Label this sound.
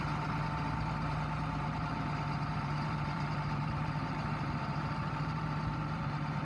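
tractor engine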